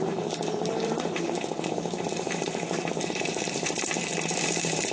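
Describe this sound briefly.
Dried herring frying in oil in a metal wok.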